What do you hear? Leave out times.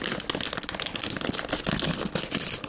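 A plastic Oreo snack bag crinkling with many quick, irregular crackles as it is handled and torn open by hand.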